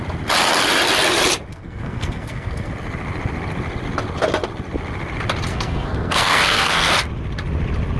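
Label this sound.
impact driver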